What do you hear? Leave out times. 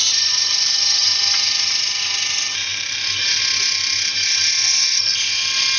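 Band saw running and cutting through wooden board.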